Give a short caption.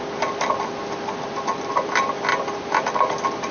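Knife cutting and scraping cured expanding foam away from corrugated roofing-metal fins: faint, irregular scratches and small clicks over a steady faint hum.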